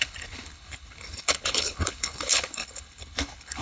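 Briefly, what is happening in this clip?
Small hand pick scraping and chipping at hard-packed gravel and rock, working material out of the bedrock cracks. It makes irregular scrapes and sharp ticks.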